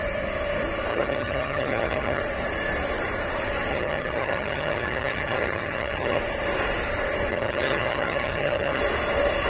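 A JR East E233-5000 series electric train running through a tunnel: a steady rumble of wheels and running gear, with a steady whine held at one pitch over it. There is a single short click about eight seconds in.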